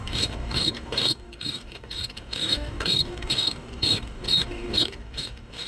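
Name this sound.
ratchet wrench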